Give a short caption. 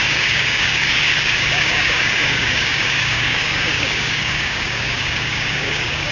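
Large park fountain's water jet falling into its basin, a steady rushing.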